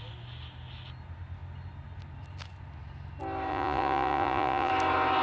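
Union Pacific diesel locomotive rumbling low as it approaches. A little past halfway its air horn sounds one loud, long blast, a chord of several notes held steady.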